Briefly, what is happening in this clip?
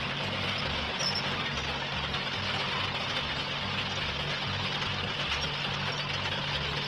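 Heavy truck engine running steadily: a constant low hum under an even hiss.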